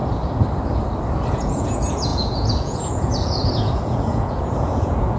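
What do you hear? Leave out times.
Wind buffeting the microphone as a steady low rumble.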